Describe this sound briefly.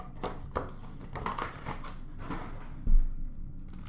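Plastic hockey card pack wrappers being torn open and crinkled by hand, in repeated bursts of rustling.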